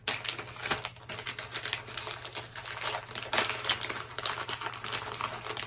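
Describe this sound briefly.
Plastic packaging crinkling and rustling as a small toolkit pouch and its little plastic baggies are handled.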